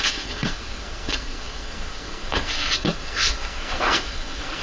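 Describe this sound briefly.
Unboxing handling noise: a cardboard box and its contents being moved and taken out, with scattered light clicks and rubs.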